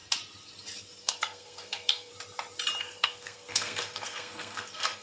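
Mustard seeds popping in hot oil in a kadai as they are tempered: irregular sharp pops and crackles, a few a second.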